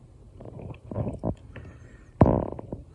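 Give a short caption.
Low, uneven rumbling handling noise.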